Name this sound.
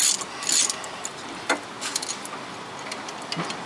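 ratchet wrench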